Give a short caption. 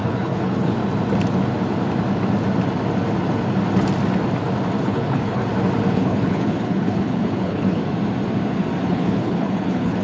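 Semi truck driving at highway speed, heard from inside the cab: a steady drone of the diesel engine with tyre and road noise.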